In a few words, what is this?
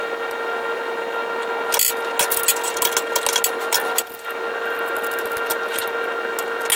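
lamp socket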